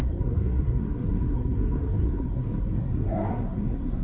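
Steady low rumble of a V/Line passenger train running along the track, heard from inside the carriage. A brief, higher-pitched tone sounds about three and a half seconds in.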